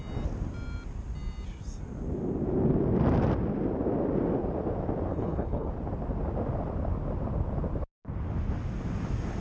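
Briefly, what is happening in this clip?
A paragliding variometer beeping: rapid short, high beeps whose pitch steps up and down, the sign of the glider climbing in lift.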